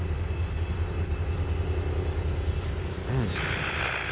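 Norfolk Southern diesel locomotives idling with a steady low rumble. Near the end a steady hiss comes in over it.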